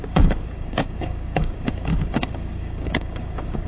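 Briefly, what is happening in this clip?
Sharp clicks and knocks of a car seat's switches, levers and trim being handled.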